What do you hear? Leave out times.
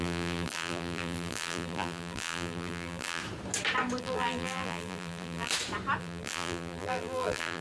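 Hammer blows on a hot steel cleaver blank at the anvil.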